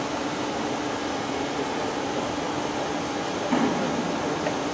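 Steady machinery hum and air noise of an industrial hall, with one short knock a little before the end.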